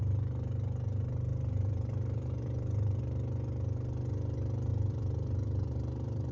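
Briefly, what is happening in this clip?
Outrigger boat's engine running steadily at cruising speed, with water rushing past the hull.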